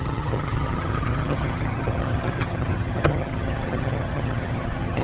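A Range Rover's engine idling steadily, heard from just outside the car, with a faint click about halfway through.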